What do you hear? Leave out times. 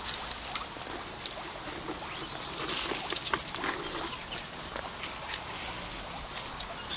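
Guinea pigs faintly munching and shuffling about while they eat, with scattered small clicks and a few brief high peeps.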